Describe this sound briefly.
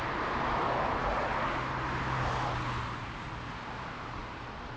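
Road traffic passing close by: a steady rush of vehicles.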